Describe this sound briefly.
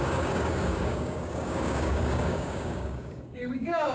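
Wooden sweepstakes drawing drum being turned, its tickets tumbling inside in a steady rumble, with a couple of louder knocks.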